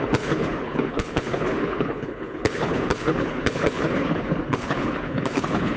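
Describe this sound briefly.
Fireworks going off without a break: a dense barrage of bangs and crackling from aerial shells and fountains bursting, easing only slightly a couple of times.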